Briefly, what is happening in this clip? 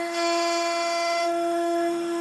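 CNC milling spindle running at a steady high pitch while an end mill takes repeated facing passes over an aluminium block.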